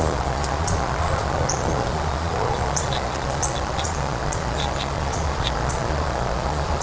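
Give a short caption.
Outdoor ambience.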